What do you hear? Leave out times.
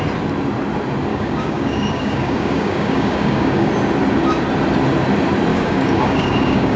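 Union Pacific coal train's gondolas rolling past at steady speed: a continuous rumble of wheels on rail, with clicks over rail joints and a few brief, faint wheel squeals.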